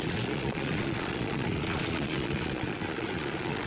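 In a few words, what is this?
car interior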